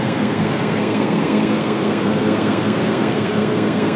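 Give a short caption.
Cessna 172's piston engine and propeller droning steadily, heard from inside the cabin, with an even hiss of rushing air over it.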